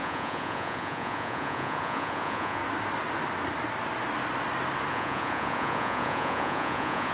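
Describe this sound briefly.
Steady road traffic.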